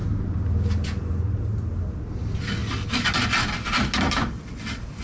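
Scraping and rubbing at the charcoal pizza oven as its side handle is worked: a cluster of quick rasping strokes between about two and a half and four seconds in, over a steady low rumble.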